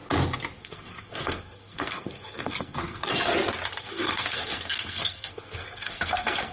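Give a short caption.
Handling noise from a CRT television's chassis circuit board and wiring being moved: scattered sharp clicks, knocks and light clinks.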